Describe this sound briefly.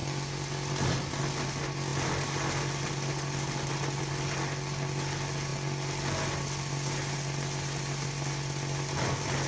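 IPR-500 shredder running and chopping big bags into strips.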